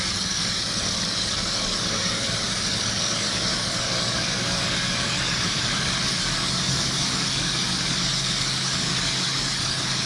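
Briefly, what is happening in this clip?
Motorcycle engine running at road speed under a steady rush of wind. Its note rises several times as it accelerates.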